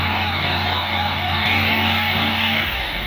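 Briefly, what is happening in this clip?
Fire truck's pump engine running steadily while water hisses out of the hose.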